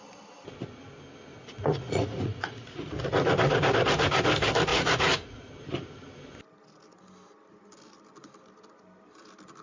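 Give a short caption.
Hands handling sandpaper and a cork block on a wooden bench: scattered taps, clicks and paper rustles.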